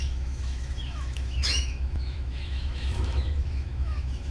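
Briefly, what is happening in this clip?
Canaries singing: fast, high trills repeat throughout, and about six short, sharp, louder calls cut in, over a steady low hum.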